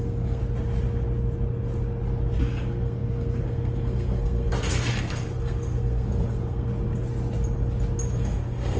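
Rustling and handling of a fabric backpack as items are packed into it, with the clearest rustle about four and a half seconds in, over a steady low hum.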